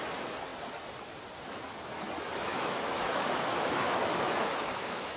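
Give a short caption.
Rushing of rough sea and wind, with waves breaking around a boat.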